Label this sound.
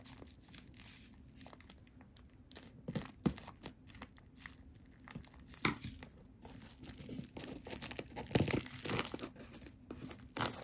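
packaging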